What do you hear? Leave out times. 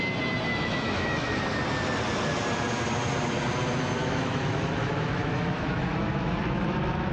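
Airbus A320-232's twin IAE V2500 turbofan engines at take-off thrust as the airliner climbs away.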